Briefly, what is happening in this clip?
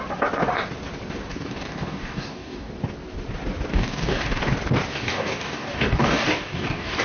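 Small dogs moving about on a hard laminate floor and nosing at plastic shopping bags: scattered clicks, knocks and rustles.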